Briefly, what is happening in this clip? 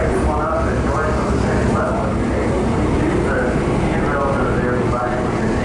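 A ferry's engine running with a steady low hum, under the chatter of many passengers talking at once.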